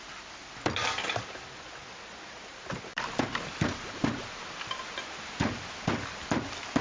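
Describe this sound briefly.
Small hatchet chopping raw meat into mince on a wooden stump block.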